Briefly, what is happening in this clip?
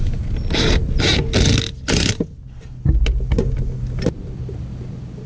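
Steel cover plates and bolts being fitted to a mini excavator's undercarriage.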